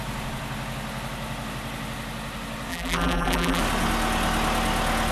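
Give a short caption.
Diesel engine of a New Holland tractor running at a steady, even speed.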